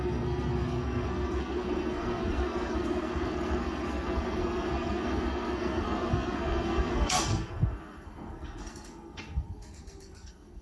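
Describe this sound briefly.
A row of electric table fans switched on with a series of switch clicks. Their motors hum and the blades blow a steady rush of air together.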